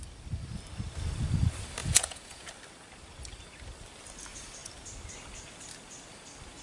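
Outdoor lakeside ambience. Low rumbling on the microphone in the first couple of seconds, then a single sharp click just after two seconds in, the loudest sound. In the second half comes a run of short high chirps, about three a second.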